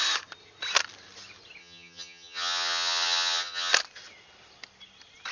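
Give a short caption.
Cordless drill boring pilot holes through thin wooden furring strips, to keep them from splitting. It makes three short runs, each spinning up quickly to a steady whine and stopping abruptly. A few sharp clicks and knocks fall in between.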